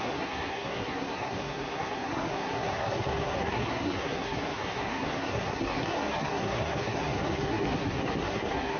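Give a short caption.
Black Sea surf breaking and washing up a sandy beach.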